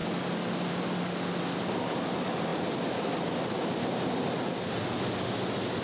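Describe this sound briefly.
Steady rushing air noise of factory ventilation and machinery.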